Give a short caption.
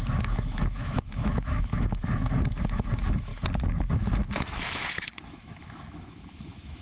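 Fast whitewater rushing around an open canoe, with wind and spray buffeting the microphone in heavy low thumps. The sound cuts in abruptly.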